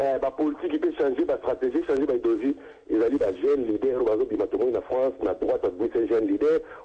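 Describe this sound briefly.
A caller talking without pause over a telephone line, the voice sounding thin and narrow.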